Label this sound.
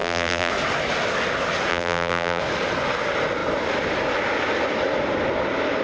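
airplane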